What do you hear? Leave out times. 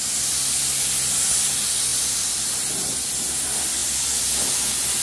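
Gravity-feed compressed-air spray gun hissing steadily as it sprays paint onto steel sheet.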